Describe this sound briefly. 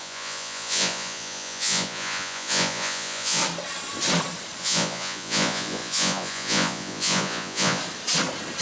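Steam locomotive starting away: a steady hiss of steam.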